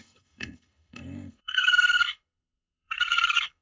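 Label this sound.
pig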